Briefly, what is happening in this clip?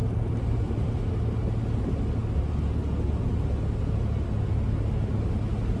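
Porsche 914's air-cooled flat-four engine and road noise heard from inside the cabin while cruising, a steady low drone.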